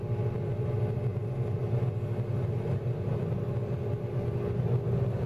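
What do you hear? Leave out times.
John Deere combine running steadily while harvesting canola, heard from inside the cab: an even engine and threshing drone with a steady hum.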